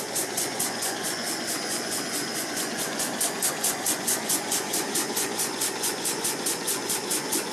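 Homemade single-cylinder steam engine running, with a rapid, even beat of about six strokes a second.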